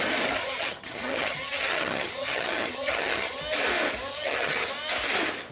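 Hand-held stick blender running in a glass bowl of cake batter, a loud whir that dips briefly about half a second in and cuts off just before the end.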